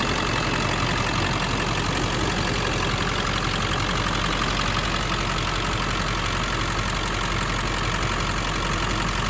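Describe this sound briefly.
2000 Ford F-550 Super Duty truck engine idling steadily, heard up close with the hood open.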